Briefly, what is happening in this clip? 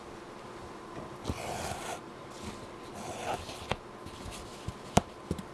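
A long needle thread drawn by hand through lace stitches.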